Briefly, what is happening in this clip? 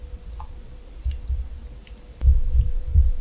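A silicone spatula stirring melted chocolate and cream in a glass bowl: wet squishing, light clicks of the spatula against the glass, and dull low knocks.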